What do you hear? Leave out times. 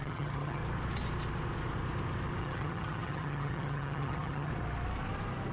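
Valmet 359D tractor's diesel engine running steadily under load while pulling a seed drill, heard from inside the cab, with a few faint ticks.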